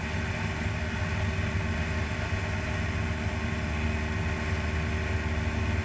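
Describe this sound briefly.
Propeller aircraft's piston engine and propeller running steadily at cruise, a constant drone with no change in pitch.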